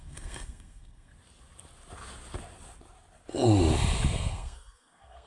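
A large hardback book being handled close to the microphone: soft rustling and rubbing. About three and a half seconds in comes a louder sound, lasting about a second and falling in pitch.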